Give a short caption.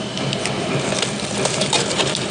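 Plastic seasoning sachets for an instant bowl noodle crinkling and tearing as they are opened and emptied into the bowl, with dry bits pattering in.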